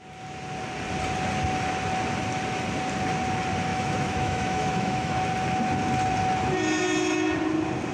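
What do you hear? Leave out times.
KRL commuter electric train passing through the station at speed without stopping: a long steady rush of wheels on rails.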